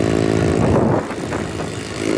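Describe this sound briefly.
Small 50cc Super Cub single-cylinder engine running as the mini chopper is ridden along, with a steady note.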